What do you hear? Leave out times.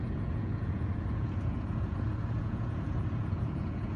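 A vehicle engine idling: a steady low rumble that holds even throughout.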